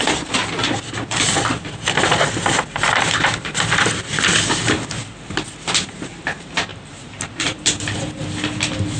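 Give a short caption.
Paper rustling and crinkling as a sheet is handled and shifted about, in irregular bursts with scattered light taps and clicks.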